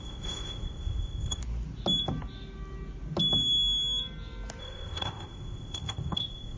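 DDCSV1.1 CNC controller's keypad buzzer beeping as its keys are pressed: a short high beep about one and a half seconds in, a longer beep of nearly a second around the middle, and another short beep near the end. Soft key clicks fall between the beeps.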